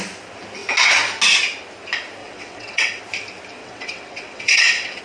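Metal clanks and clinks of a pressure cooker lid being handled and fitted onto the cooker, in several separate knocks, the loudest about half a second in and near the end.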